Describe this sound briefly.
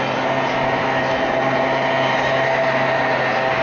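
A steady mechanical hum and hiss that does not change, with a few faint, short, high sounds over it.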